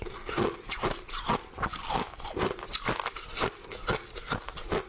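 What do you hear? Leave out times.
Crushed freezer ice crackling and crunching as it is handled and squeezed: a dense, unbroken run of small sharp cracks and scrapes.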